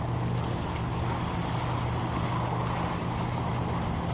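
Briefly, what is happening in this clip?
Wind on the microphone and water moving around a kayak, over a steady low drone.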